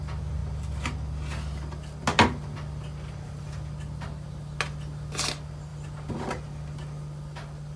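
Knife slicing salami on a plastic cutting board: a few sharp taps and clicks of the blade and fingers on the board, the loudest a quick double tap about two and a half seconds in, over a faint steady low hum.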